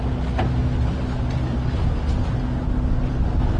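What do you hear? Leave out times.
Wind buffeting an outdoor microphone beside the water, a steady low rumble with a faint low hum under it and a couple of sharp clicks.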